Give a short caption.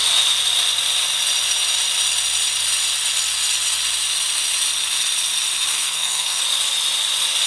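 Angle grinder with a segmented diamond blade cutting into a large masonry block.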